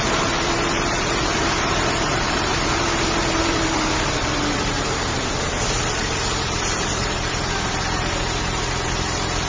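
Dump truck on fire: a steady rushing hiss with a low rumble underneath, and a faint steady tone that fades out about four seconds in.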